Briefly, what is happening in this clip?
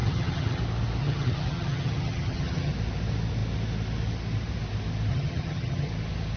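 Piper Warrior's four-cylinder Lycoming engine and propeller droning steadily, heard from inside the cockpit cabin. The low drone shifts in pitch a few times.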